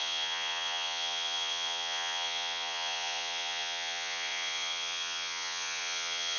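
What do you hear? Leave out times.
Revlon One-Step Volumizer hot-air brush running on wet hair: a steady rushing blow with a thin high whine, the rush shifting as the brush is worked through the hair.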